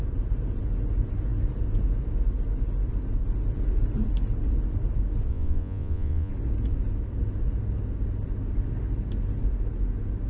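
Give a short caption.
Steady low rumble of a car driving along a highway, heard from inside the cabin: tyre and engine noise at cruising speed.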